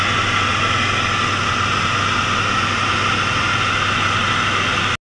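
Steady cabin noise of a single-engine light propeller aircraft in flight, engine and propeller heard from inside the cockpit, holding a constant drone with a low hum beneath it. It stops abruptly near the end.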